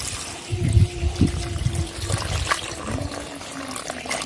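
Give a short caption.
Water running from a tap, splashing and trickling into a sink or basin.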